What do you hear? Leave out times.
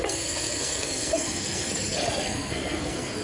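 Kitchen faucet running into a stainless steel sink.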